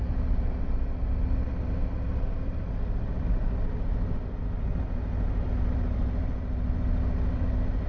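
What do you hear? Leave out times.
Harley-Davidson Street Glide's V-twin engine running steadily at low road speed, heard from the rider's seat.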